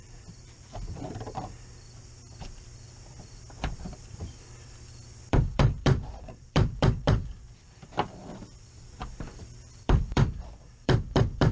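Claw hammer tapping gently on a pop-up camper's aluminum roof track, driving the canvas's edge strip in until it locks into the track. The taps come in quick runs of two to four, the first about five seconds in, with a few fainter taps before.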